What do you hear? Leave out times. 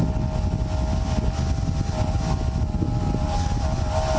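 Will-Burt Night Scan roof-mounted light tower's mast extending, its air compressor running with a steady whine.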